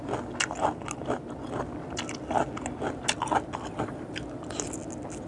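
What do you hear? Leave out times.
Close-miked chewing and biting of boiled frog and lettuce: wet mouth sounds with many sharp, irregular clicks and crunches.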